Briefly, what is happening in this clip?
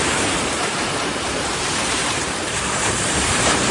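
Sea surf breaking and washing up a sandy beach.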